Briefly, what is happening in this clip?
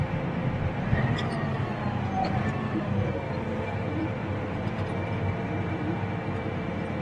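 John Deere tractor's diesel engine running steadily at about 1,100 rpm, heard faintly from inside the cab.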